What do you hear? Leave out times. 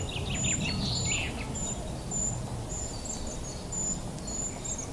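A chorus of many birds chirping and calling over a steady low background rumble.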